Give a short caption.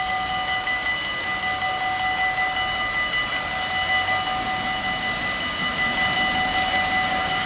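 Level-crossing warning bells ringing steadily while an EMD Class 66 (JT42CWR) diesel locomotive approaches.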